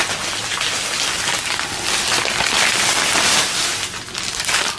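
Clear plastic bag around decorative silver sprays crinkling and crackling as the stems are handled and pushed into a vase.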